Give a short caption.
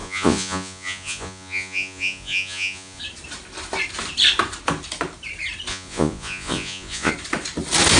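Silver Wyandotte chicken giving short soft chirping calls while its feet click and scratch on cardboard.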